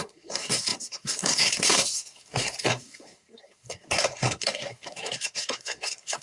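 Hands handling a cardboard Bowman Sterling baseball card box, sliding it across the table and opening its lid: an irregular run of scrapes, taps and rustles.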